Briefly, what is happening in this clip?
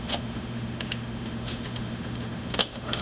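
Scattered light plastic clicks and rattles as a wiring harness and its connectors are handled and plugged in at the electric radiator fans.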